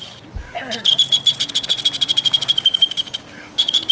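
Small high-pitched whistle blown as a rapid fluttering trill, about a dozen pulses a second on one pitch. It starts about a second in, breaks off briefly and starts again near the end.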